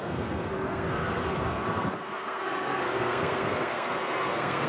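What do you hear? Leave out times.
Interstate traffic on a mountain grade: a tractor-trailer and cars passing below, giving a steady rush of tyres and engines with a faint engine drone in it.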